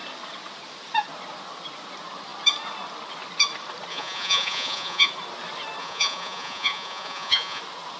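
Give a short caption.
A waterbird calling over and over.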